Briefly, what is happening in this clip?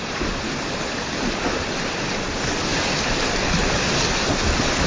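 Steady, loud rushing of a flooded whitewater river churning around a kayak.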